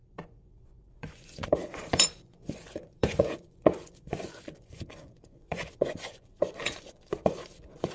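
Hand mixing blueberries into thick pancake batter: a utensil stirring and scraping against the mixing bowl in repeated short strokes, about two to three a second, starting about half a second in.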